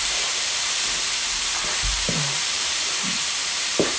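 Sausage frying in a pan on the stove, a steady sizzle, with a soft click near the end.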